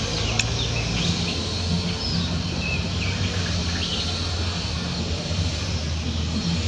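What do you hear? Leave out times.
Outdoor ambience.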